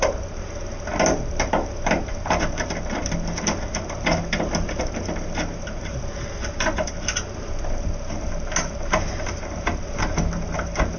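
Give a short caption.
Screwdriver undoing the power supply's mounting screws on the back of a steel computer case: a run of small, irregular metallic clicks and ticks over a low steady hum.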